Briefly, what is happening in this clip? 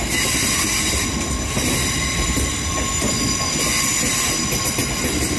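Passenger trains pulling out of the station, their running gear giving a steady low rumble. High-pitched wheel squeal comes and goes several times.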